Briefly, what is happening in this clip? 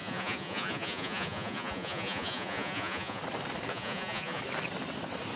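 Motorcycles riding along a road: steady engine noise mixed with wind rushing over the microphone, an even, unbroken sound.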